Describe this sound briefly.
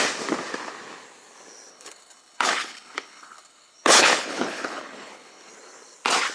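Raccoon Fireworks 'Meteor Shower' consumer cake firing shot after shot.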